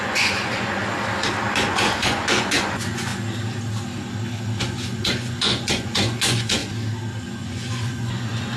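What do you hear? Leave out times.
Paper towels being pressed and patted against raw duck breasts to dry them, heard as three short runs of quick, sharp taps and rustles, over a steady low hum.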